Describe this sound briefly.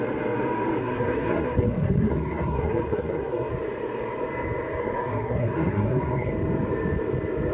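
Distant Southern Pacific diesel locomotives working upgrade with a long freight train.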